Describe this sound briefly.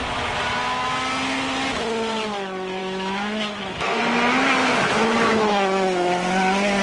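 Citroën DS3 WRC rally car's turbocharged four-cylinder engine revving hard on a gravel stage, its pitch climbing and dropping with quick gear changes and lifts, over tyre and gravel noise. The sound cuts abruptly several times between passes.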